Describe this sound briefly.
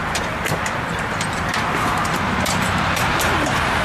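Glass storm door being opened and pulled shut: scattered light clicks and knocks of its handle and latch.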